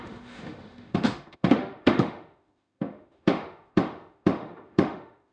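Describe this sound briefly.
Hammer blows on the wooden hull of a clinker-built boat as soaked, steamed ribs are nailed in against the planking. Several quick knocks come first.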